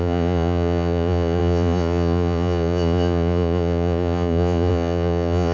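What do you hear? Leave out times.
Steady hum of an electric oven's fan, with a few sharp clinks and clicks of metal tongs against a mixing bowl and baking sheet as marinated chicken thighs are laid out.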